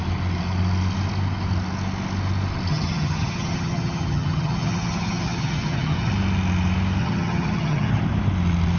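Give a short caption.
Large diesel farm tractor engines running in a series of cut-together shots.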